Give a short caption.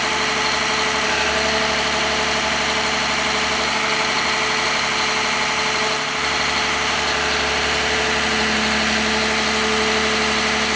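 John Deere 1210E forwarder's diesel engine running steadily at a constant speed.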